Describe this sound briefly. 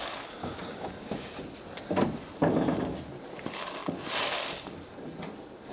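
Handling sounds as a bar clamp is set on a steamed oak frame pressed against the hull planking: a few knocks and several short scraping rustles.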